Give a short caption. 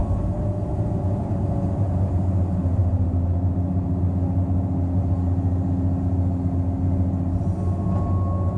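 Cat 385C L excavator's C18 diesel engine and hydraulics running steadily under load while digging and loading dirt, heard from inside the cab, with a deep, constant hum.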